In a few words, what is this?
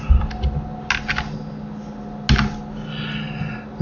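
computer keyboard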